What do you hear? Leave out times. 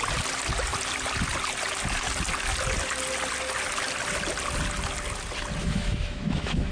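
Running water of a small mountain stream, a steady rushing hiss that starts abruptly.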